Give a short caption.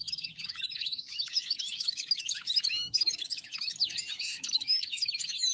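Caged red-fronted serins singing together: a continuous run of fast, high, jingling twitters.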